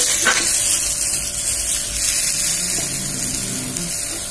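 Potato, cauliflower and pea curry sizzling softly in a pan on the stove as it is stirred with a wooden spatula, the gravy just thinned with a bowl of water. There are two light knocks near the start.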